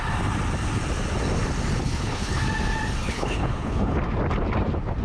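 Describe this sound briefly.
Wind buffeting the microphone of a bike-mounted camera at racing speed, a steady loud rumble.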